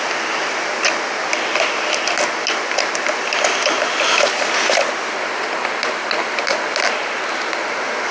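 Scattered small, sharp clicks and taps over a faint steady hiss, thickest between about a half and six and a half seconds in, then stopping.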